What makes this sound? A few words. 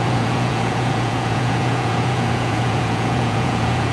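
machine hum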